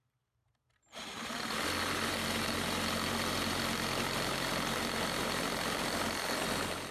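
Electric drill with an 11/64-inch bit drilling out the mushroomed end of a metal door-handle pivot pin. The drill starts about a second in, runs steadily with the bit grinding on the metal, and stops shortly before the end.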